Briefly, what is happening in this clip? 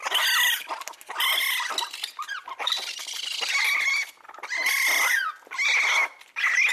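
Raccoons calling to each other in short, high squeaky chirps and squeals.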